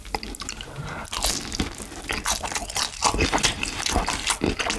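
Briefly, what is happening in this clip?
Close-miked eating sounds.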